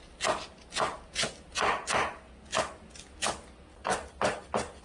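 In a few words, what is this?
knife chopping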